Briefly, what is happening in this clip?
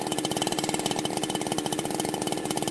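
Husqvarna two-stroke chainsaw restarted on choke.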